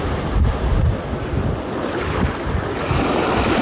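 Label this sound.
sea waves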